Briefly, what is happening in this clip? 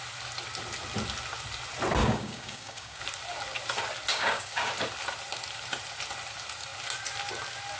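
Eggplant-and-chicken balls (bola-bolang talong) frying in oil in a small saucepan: a steady sizzle broken by irregular sharp pops and crackles.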